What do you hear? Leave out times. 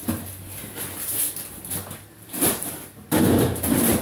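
Groceries and plastic carrier bags being handled and lifted out of plastic delivery crates: rustling and light knocks.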